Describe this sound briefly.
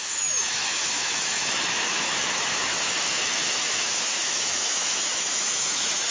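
Steam locomotive 34046 Braunton, a rebuilt Bulleid West Country class Pacific, blowing off steam at its safety valve: a loud, steady hiss of escaping steam, the sign of the boiler at full working pressure.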